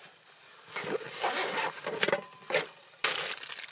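A Trangia storm cooker being unpacked: its fabric case rustling while the nested metal pots and pieces are lifted out, knocking and clinking against each other in irregular bursts.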